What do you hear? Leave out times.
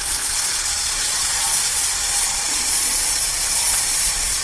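Silica gel desiccant beads poured in a steady stream into a clear tube, a continuous rattling hiss of small beads that runs without a break.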